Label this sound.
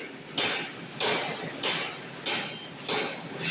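forging hammer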